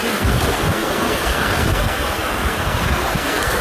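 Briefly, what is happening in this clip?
Ocean surf breaking and washing up a shallow sandy beach, with wind buffeting the microphone in irregular low rumbles.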